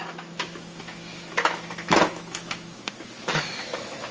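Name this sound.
clicks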